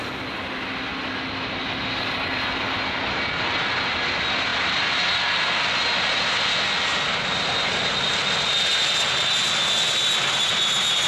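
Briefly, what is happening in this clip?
Four Pratt & Whitney TF33 (JT3D) turbofans of a Boeing KC-135E Stratotanker running up to takeoff thrust for the takeoff roll.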